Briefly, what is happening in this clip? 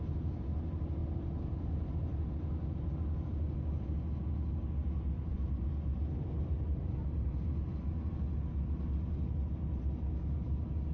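Moving city bus heard from inside the cabin.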